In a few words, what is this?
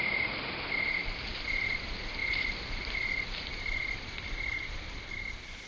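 cricket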